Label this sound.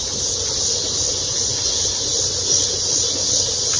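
insects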